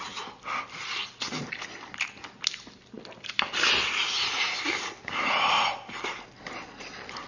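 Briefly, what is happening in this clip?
Close-miked biting and chewing of a chicken leg held in the hands: many short mouth smacks and clicks.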